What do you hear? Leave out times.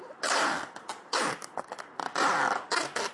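Packing tape being pulled off its roll and pressed onto a cardboard box.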